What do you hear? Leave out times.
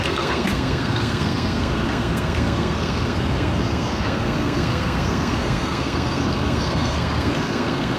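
Steady distant rumble heard from high above a city.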